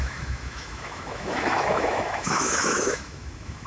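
Small sea waves lapping at the shore, with a sudden louder rush of noise a little past halfway through that lasts about half a second.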